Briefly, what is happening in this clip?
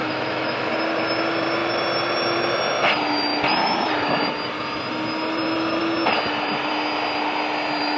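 Electric air pump inflating an air mattress, refilling it after it lost air overnight.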